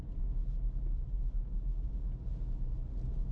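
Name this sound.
car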